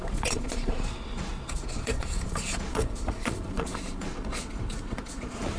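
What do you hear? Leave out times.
A scattering of small, sharp clicks and taps, about ten of them at uneven intervals.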